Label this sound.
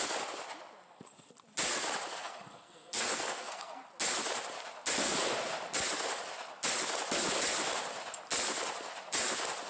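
pistol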